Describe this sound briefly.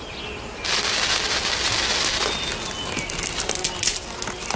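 A small fire of twigs and kindling being lit on the forest floor.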